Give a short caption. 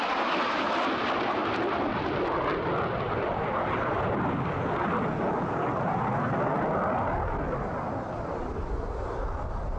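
Loud jet engine noise from a Belgian Air Force F-16 fighter flying a display.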